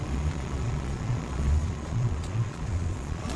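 Cab interior of a 2014 Spartan Gladiator fire engine under way: its diesel engine's low, steady hum mixed with road noise.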